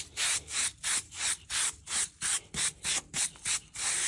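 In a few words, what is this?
brush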